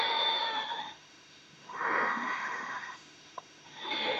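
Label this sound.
breathing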